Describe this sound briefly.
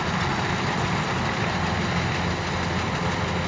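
Kubota DC-105X tracked rice combine harvester running while it cuts rice, its engine a loud, steady drone.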